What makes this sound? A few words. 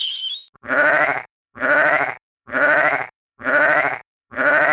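gull, sheep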